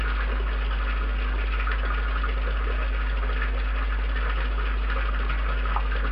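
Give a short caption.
Steady low electrical hum with an even hiss: the noise floor of a night-vision security camera's microphone. A few faint ticks sound now and then.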